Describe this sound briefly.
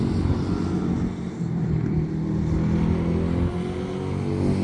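Quarter midget race car's single-cylinder Briggs & Stratton Animal engine running hard as it laps, its pitch rising and falling in a repeating cycle as it comes round and goes away again.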